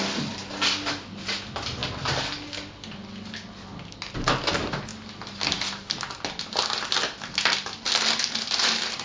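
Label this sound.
kitchen handling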